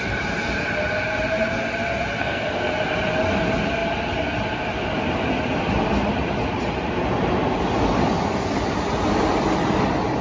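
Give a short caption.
Keiyo Line E233-series electric train pulling out of an underground platform. The motor whine holds several tones, one of them rising in pitch as it picks up speed, and fades into a steady rumble of wheels on rail.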